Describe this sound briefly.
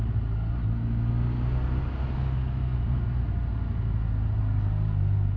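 BMW F800ST's parallel-twin engine running at low road speed.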